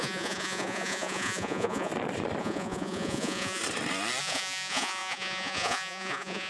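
KTM 250 SX two-stroke dirt bike engine ridden hard. It is a loud, rough engine noise at first, then revs rise and fall sharply several times with the throttle about halfway through.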